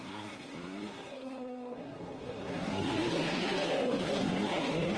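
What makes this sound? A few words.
truck engine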